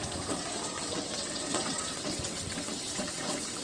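Water boiling hard in an aluminium pot full of potato leaves, bubbling and hissing steadily, while a metal spatula turns the leaves over with a few small knocks against the pot.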